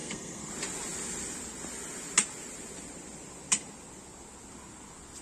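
Two sharp metallic clinks, about a second and a half apart, from a Turkish ice cream vendor's long metal paddle knocking against the metal tubs and lids of the dondurma cart, over a steady background hush.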